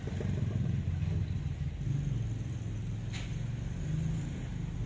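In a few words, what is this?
vehicle engine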